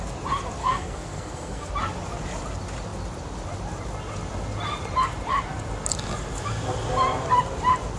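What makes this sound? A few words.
poultry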